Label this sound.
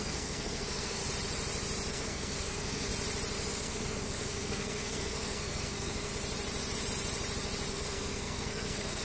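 spray gun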